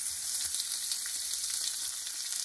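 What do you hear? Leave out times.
Raw shrimp hitting hot olive oil in a frying pan: a loud sizzle starts at once and runs steadily as they fry, with occasional knocks of a metal spoon stirring them.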